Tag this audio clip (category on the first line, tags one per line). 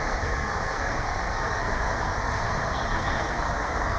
Soundscapes > Nature
natural-soundscape
field-recording
soundscape
meadow
phenological-recording
alice-holt-forest
raspberry-pi
nature